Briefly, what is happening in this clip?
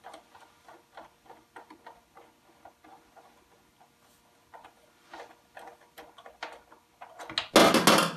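Screwdriver turning the screw of a hose clamp on a washing machine's lower hose.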